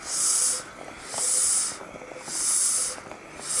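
Self-inflating resuscitation bag squeezed through a face mask at about one breath a second. Each squeeze gives a half-second hiss of air: positive-pressure ventilation of a newborn manikin at increased pressure.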